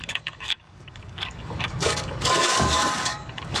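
Metal parts being handled: a quick run of clinks and rattles, then a scraping sound lasting about a second.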